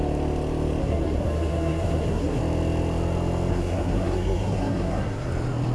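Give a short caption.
A 125 cc single-cylinder four-stroke motorcycle engine running steadily while riding along at an even pace.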